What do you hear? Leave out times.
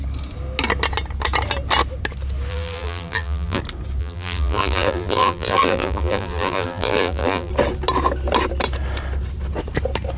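Metal clinks and taps of an aluminium moka pot and its parts being handled.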